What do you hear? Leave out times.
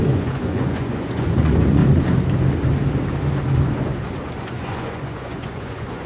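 Steady rain falling, with single drops ticking.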